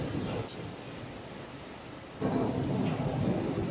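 Workshop noise of hand tools on a steel roll forming machine: a steady mechanical rumble with metal clinks of spanners and a crank handle turning its adjusting screws and nuts. There is a sharp click just under a second in, and the noise gets louder about two and a half seconds in.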